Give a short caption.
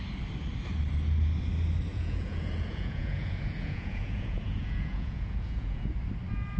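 Road traffic passing, a steady low rumble with cars swelling and fading.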